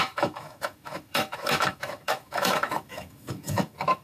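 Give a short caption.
Irregular small plastic clicks and taps from hands working on the opened CD mechanism of a micro hi-fi.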